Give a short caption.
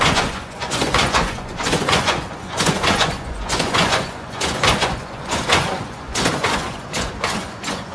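A lowrider's hydraulic suspension being worked on the switches.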